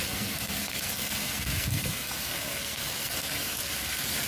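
Steady rain falling, a hiss with scattered drop ticks, and a low thump about two seconds in.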